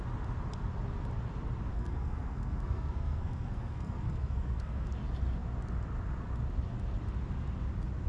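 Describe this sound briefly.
Steady rumble of wind on the microphone mixed with the hum of road traffic.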